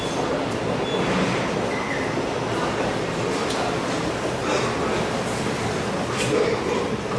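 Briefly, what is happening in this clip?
ITK passenger elevator car travelling, a steady low rumble of the running car.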